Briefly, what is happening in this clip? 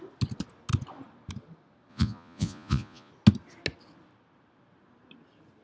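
Computer keyboard keys clicking as a word is typed.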